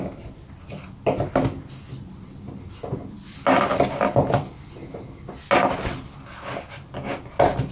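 Zucchini slices being turned over and knocked against a plastic mixing bowl while they are seasoned from a pepper shaker: light, irregular knocks and clatter, about eight in all, the loudest about three and a half and five and a half seconds in.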